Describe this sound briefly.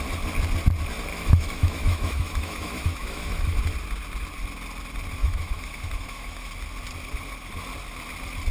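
Wind buffeting the microphone over a motorcycle engine running steadily on an off-road ride.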